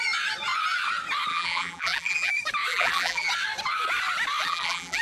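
A frightened dog yelping over and over in rapid, high-pitched, overlapping cries.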